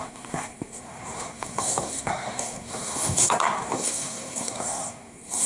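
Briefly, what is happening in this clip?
Aerosol can spraying.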